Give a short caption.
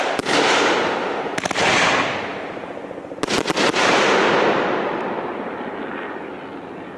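Phantom Fireworks Double Take 500-gram finale rack firing its nine shots, each with a double burst.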